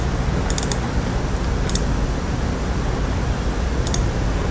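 Computer mouse clicking a handful of times at irregular intervals: a single click, a quick run of three or four clicks just under a second in, then single clicks about two seconds and about four seconds in, over a faint steady low hum.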